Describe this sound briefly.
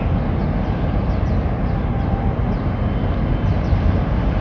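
Container ship's engine giving a steady low rumble as the ship sails past, with a few short high chirps over it.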